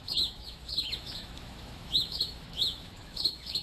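Bird chirping: short, sharp high notes repeated irregularly, a few each second, over a low steady background hum.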